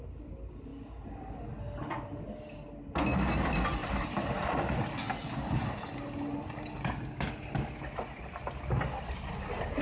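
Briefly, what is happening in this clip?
Hydraulic excavator demolishing a brick wall: bricks and masonry crashing and rattling down onto rubble over the machine's engine running.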